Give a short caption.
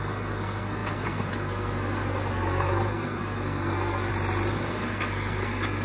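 Diesel engine of a JCB backhoe loader running steadily at a low, even pitch as the machine works in the mud.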